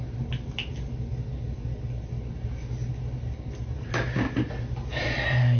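A few light clicks and taps from handling a shaving cream tube and shaving bowl, over a steady low hum in a small room; a louder rustle near the end as the bowl is lifted.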